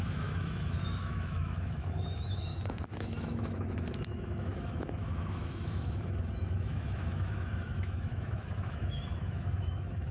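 Car moving in heavy rain, heard from inside the cabin: a steady low road-and-engine rumble under an even hiss of rain and wet tyres. A few sharp clicks come about three to five seconds in.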